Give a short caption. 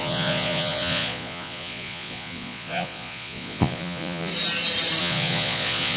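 Outdoor volleyball rally.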